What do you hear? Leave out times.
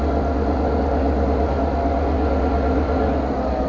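Diesel locomotives, a GP10 and a GP38-2, running with a steady low engine drone as they approach at the head of a freight train.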